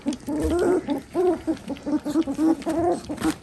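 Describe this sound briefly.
Weaning-age Dalmatian puppies making many short squeaky grunts and whines, one after another, with small clicks and taps mixed in.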